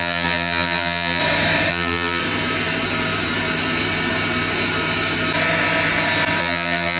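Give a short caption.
Electric stand mixer running a meat-grinder attachment, its motor whining steadily while it grinds tomatoes and bell peppers into pulp. The pitch of the whine shifts a few times as the grinding goes on.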